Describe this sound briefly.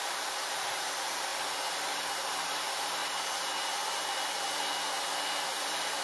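Evolution 400 W power file (a narrow belt file sander) switched on and running steadily at full speed with a high whine, cleaning up a weld on steel.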